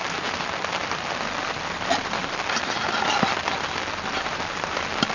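Rain pattering steadily on a canvas tarp, with a few scattered light ticks of drops.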